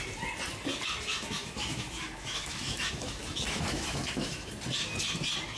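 Shiba Inu puppies playing on a hard floor: scattered clicks and scuffles of paws, with panting and a small whine or two.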